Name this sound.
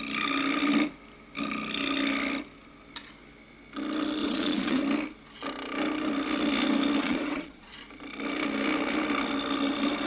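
wood lathe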